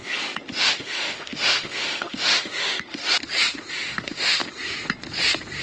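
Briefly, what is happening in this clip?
Hand-operated barrel pump inflating an inflatable tent's air beams through a hose.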